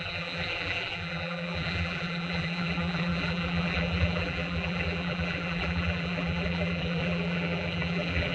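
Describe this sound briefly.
Drone's electric motors and propellers whirring steadily, heard loud and close from the camera mounted on the drone.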